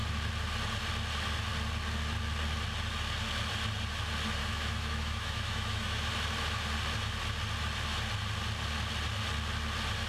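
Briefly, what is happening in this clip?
Light single-engine propeller airplane in level cruise, heard from under the fuselage: a steady engine and propeller drone with an even rush of air.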